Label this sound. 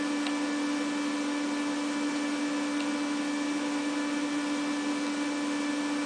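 electrical hum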